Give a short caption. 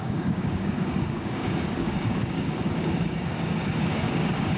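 Airbus A320 jet engines running as the airliner slows and taxis after landing.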